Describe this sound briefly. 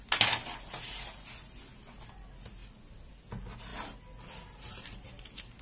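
Desk handling noise: short rustles and rubs of hands and paper.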